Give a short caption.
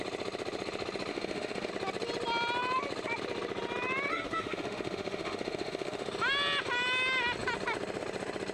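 A fishing boat's engine running steadily at a constant pace.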